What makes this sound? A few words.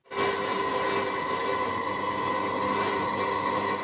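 drill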